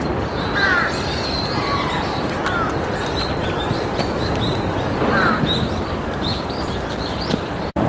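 Birds calling outdoors: many short, high chirps repeat over steady background noise, with a louder sweeping call about a second in and again about five and a half seconds in. Near the end the background changes to a louder, lower noise.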